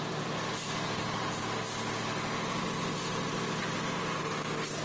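Steady hum of a generator engine running, with a constant high hiss over it and a few short clicks.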